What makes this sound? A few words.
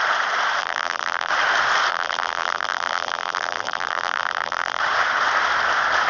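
applause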